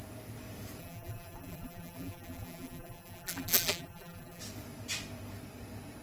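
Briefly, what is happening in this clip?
Steady low machine hum.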